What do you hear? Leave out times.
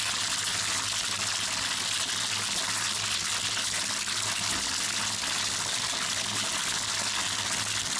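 Bathtub filling from a running tap, water pouring steadily into the tub, with a steady low hum underneath.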